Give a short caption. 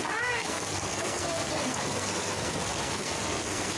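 Heavy rain falling steadily onto waterlogged, puddled ground.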